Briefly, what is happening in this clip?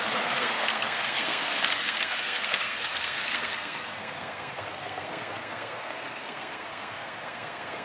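Model trains running on a layout's track, a steady rolling rattle.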